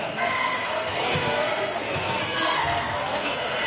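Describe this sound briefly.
A basketball bouncing on a hardwood gym floor during play, under a steady chatter of many voices from spectators and players in a large gym.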